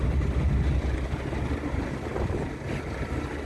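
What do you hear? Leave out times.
Road vehicles running in a car park.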